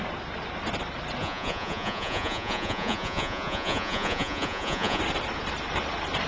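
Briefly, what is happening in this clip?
A vehicle engine idling steadily in a works yard.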